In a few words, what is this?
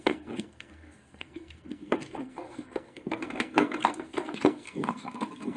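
RC car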